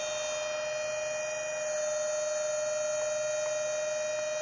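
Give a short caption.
Wood-Mizer LT70 portable sawmill running, a steady high-pitched whine with overtones over a faint low hum.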